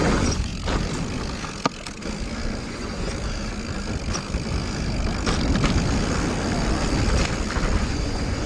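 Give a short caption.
Wind buffeting the camera microphone while a Giant Reign Advanced Pro 29 full-suspension mountain bike rolls fast over rocky dirt singletrack, with tyre noise and frequent knocks and rattles from the bike.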